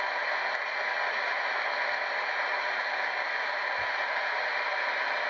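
Loud, steady static hiss from a portable radio being used as a ghost-hunting spirit box.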